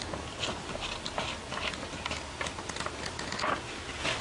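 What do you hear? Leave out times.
Hands unpacking a tyre repair kit: crinkling plastic packaging, a paper leaflet rustling and irregular knocks as the parts are picked up and set down on a hard surface.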